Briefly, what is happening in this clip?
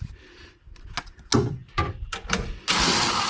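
Cordless impact driver run in several short bursts on the truck's suspension bolts.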